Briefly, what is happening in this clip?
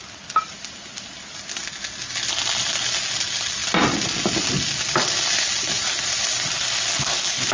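Wooden spoon tapping a small metal pan with short ringing clicks as diced shrimp is knocked out into a skillet of fried rice.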